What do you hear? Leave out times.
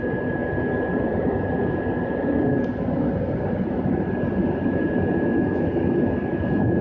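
Madrid Metro Line 5 train running between stations: a steady rumble with a thin, steady whine above it throughout.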